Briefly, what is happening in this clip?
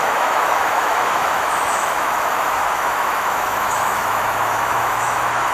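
Steady outdoor insect chorus.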